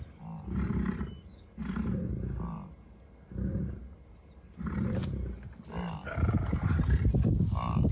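American bison giving a series of low grunts, one about every second and a half. From about five and a half seconds in, louder wind rumbles and buffets the microphone.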